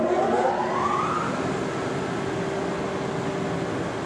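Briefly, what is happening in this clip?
A Leblond Model NI heavy-duty engine lathe starting up under power.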